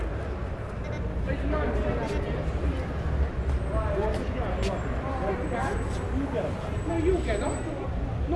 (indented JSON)
{
  "title": "Centre, Cork, Co. Cork, Ireland - The Sunken Hum Broadcast 26 - Cork Night Outside the Old Oak",
  "date": "2013-01-25 23:24:00",
  "description": "Standing outside of The Old Oak, a pub on Oliver Plunkett Street in Cork City. Catching tidbits of drunken chatter with a Zoom H4.",
  "latitude": "51.90",
  "longitude": "-8.47",
  "altitude": "9",
  "timezone": "Europe/Dublin"
}